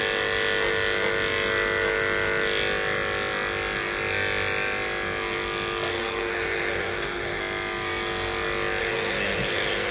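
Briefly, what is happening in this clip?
Corded electric pet clipper running with a steady hum as it shaves a Maine Coon cat's long coat.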